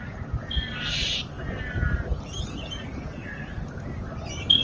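A crow giving a single harsh caw about half a second in, with short chirps and whistles of other birds around it.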